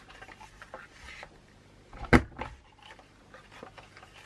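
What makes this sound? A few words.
paper punch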